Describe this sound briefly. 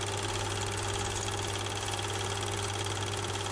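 A steady mechanical hum with an even hiss, unchanging throughout.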